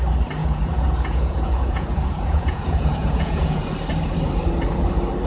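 Car engine idling, heard from inside the stopped car as a steady low rumble, with a faint, regular ticking.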